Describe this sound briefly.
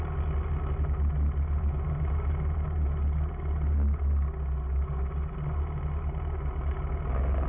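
Mini bike's small engine running hard at racing speed, heard up close beside its exhaust pipe, very loud, with the revs rising and falling.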